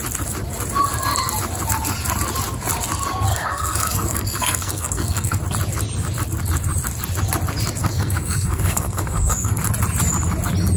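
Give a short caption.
Guinea pig chewing hay: a fast, continuous run of small, faint crunching clicks.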